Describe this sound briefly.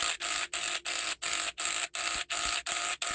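Cordless impact wrench turning the forcing screw of a ball joint press, pressing a new bushing into a control arm.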